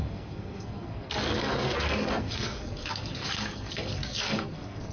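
Water splashing in a steel sink as it is thrown by hand over a small dog being bathed. It starts suddenly about a second in, then carries on as several shorter splashes.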